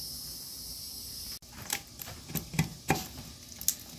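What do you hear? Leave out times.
Handling of a power cord and plug being pushed into a wall outlet.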